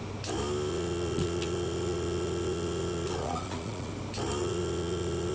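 Small electric air compressor under a workbench, switched from a remote rocker switch: the motor hums steadily for about three seconds, stops, and a second later is switched on and hums again.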